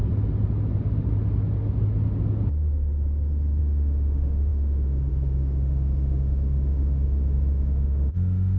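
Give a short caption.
Steady low drone of an SUV's engine and tyres on the road, heard from inside the cabin while driving at speed.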